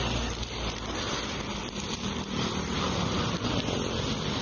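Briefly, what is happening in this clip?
Small brush cutter engine running steadily as its nylon line cuts grass, mixed with cars and motorcycles passing close by, which swell louder now and then.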